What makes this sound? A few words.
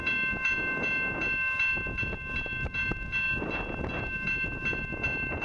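crossing bell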